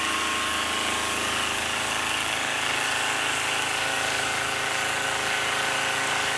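Lombardini twin-cylinder diesel engine of a generator set running steadily.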